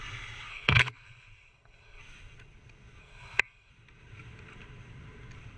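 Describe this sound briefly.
Touring skis sliding over snow on a downhill run.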